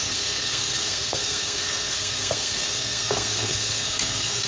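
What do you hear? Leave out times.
Battered vegetable strips deep-frying in hot oil in a stainless steel pot: a steady sizzle with scattered crackles and a few sharp clicks.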